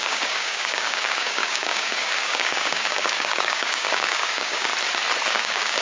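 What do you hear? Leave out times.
Steady rain falling on the leaves of a broadleaf forest: an even hiss of many small drops ticking on foliage, with no lulls.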